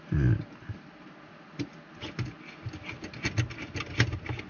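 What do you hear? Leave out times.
Scattered small clicks and taps of hands handling the plastic parts and small screws of an OO-gauge model railway coach.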